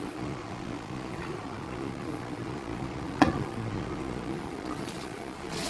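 A single sharp metallic clink about three and a half seconds in, as a stainless steel bowl is set down on a table, over a steady low hum. Near the end, a plastic rustle begins.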